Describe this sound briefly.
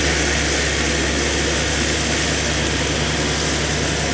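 Small tractor's engine running steadily with a low hum as it tills a flooded rice paddy.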